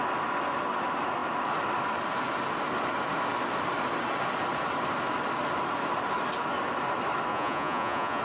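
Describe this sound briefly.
Steady cabin noise of a Boeing 737-800 in flight, heard from the front row: an even rush of airflow and CFM56-7B engine noise with a faint steady whine at one pitch.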